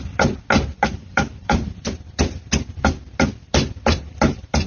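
Wooden pestle pounding in a clay mortar in a steady rhythm of about three strokes a second, mashing star gooseberries for a spicy Isan-style pounded salad.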